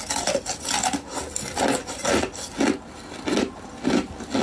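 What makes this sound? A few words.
ice chewing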